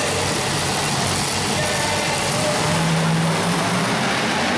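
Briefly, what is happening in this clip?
Supercharged engine of a super modified two-wheel-drive Chevrolet pickup running loud at full throttle under the load of a pulling sled.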